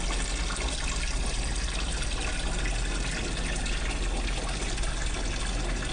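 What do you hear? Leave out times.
Wishing-well fountain running: a steady stream of water pours from its overflowing bucket and splashes into the foamy basin below.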